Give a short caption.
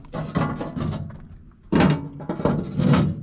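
Steel diamond-plate floor panel of a Komatsu D31 bulldozer being lifted and shifted aside: a run of metal knocks, clanks and scrapes.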